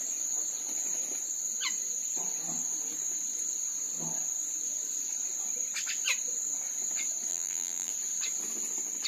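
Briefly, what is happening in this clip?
A steady high-pitched insect drone, like crickets or cicadas.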